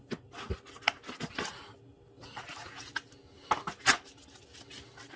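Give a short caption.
Unpacking noise: a nylon carry pouch and a cardboard box being handled, with irregular rustling and scraping and scattered sharp clicks and taps.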